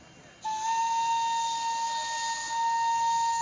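Darjeeling Himalayan Railway steam locomotive blowing its whistle: one long, loud, steady blast with a hiss of steam. It starts sharply about half a second in and holds to the end.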